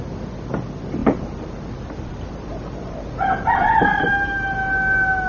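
A rooster crowing once, one long call of about two seconds that falls slightly in pitch at the end, starting about three seconds in. A sharp click comes about a second in.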